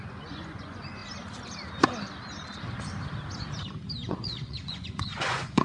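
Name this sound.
tennis ball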